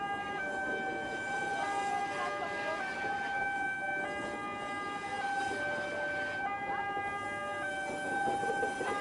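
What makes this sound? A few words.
level crossing alarm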